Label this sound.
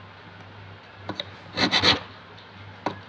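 fret file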